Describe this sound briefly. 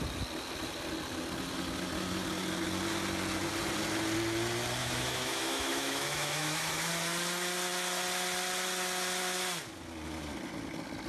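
Super Tigre G90 two-stroke glow engine with a Hatori tuned pipe, turning an 11x13 propeller on an RC aerobatic model held on the ground.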